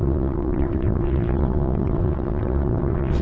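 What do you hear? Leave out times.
Wind buffeting the microphone, a steady low rumble, with a faint steady hum running underneath.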